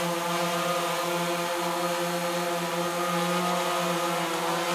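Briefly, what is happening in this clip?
DJI Phantom 3 Advanced quadcopter's propellers and motors buzzing steadily in flight.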